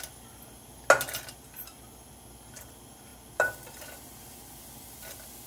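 Soaked black-eyed peas tipped by hand from a bowl into an aluminium pressure cooker holding water: a few sharp clinks with a short ring, the loudest about half a second in, and a faint one near the end.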